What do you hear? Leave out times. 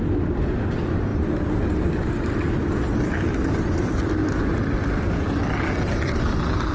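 Street ambience: a steady low hum of distant traffic.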